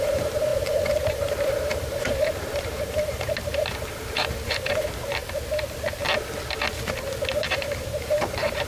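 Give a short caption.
Black grouse cocks lekking: a continuous low bubbling, cooing chorus, broken by frequent short sharp sounds.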